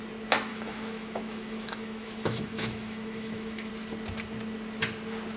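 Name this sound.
handling tools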